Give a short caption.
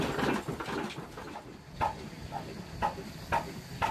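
Old single-cylinder diesel 'black engine' running.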